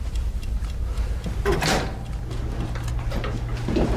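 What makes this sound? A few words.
room tone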